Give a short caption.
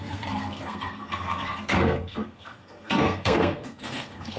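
Steel kitchen vessels clanking as they are handled and set down, several sharp knocks spread through the stretch.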